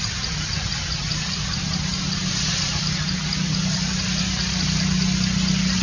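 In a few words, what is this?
vehicle engine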